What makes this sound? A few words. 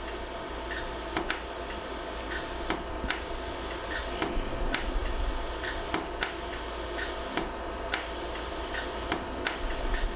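laser welder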